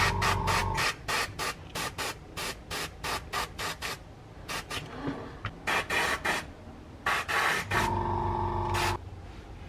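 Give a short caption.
Airbrush spraying paint in many short hissing bursts as the trigger is pressed and released.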